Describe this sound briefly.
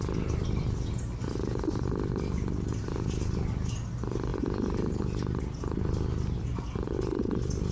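Kitten purring steadily while being stroked.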